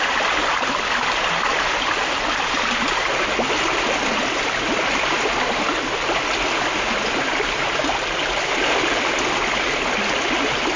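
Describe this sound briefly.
Water pouring in a steady stream onto a mass of apple snails in shallow water, splashing and trickling.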